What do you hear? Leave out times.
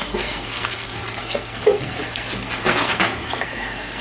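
Disposable diapers rustling and crinkling as a toddler handles and shakes them.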